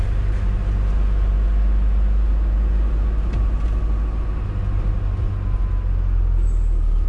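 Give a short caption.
Classic Hymer motorhome driving at town speed, heard from inside the cab: a steady engine and road hum, its pitch rising and falling now and then as the vehicle slows and picks up again.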